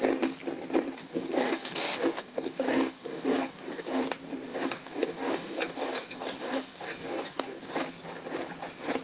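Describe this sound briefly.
A person biting into and chewing fluffy shaved ice close to a lapel microphone.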